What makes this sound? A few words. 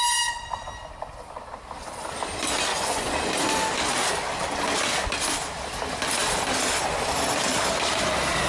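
train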